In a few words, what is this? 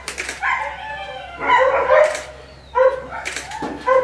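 dog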